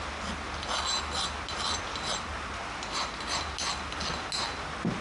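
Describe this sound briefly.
Small hand file scraping along the edges of machined billet 6061 aluminium brackets in short, irregular strokes, with sharp metallic clinks as the part is handled, over a steady low hum.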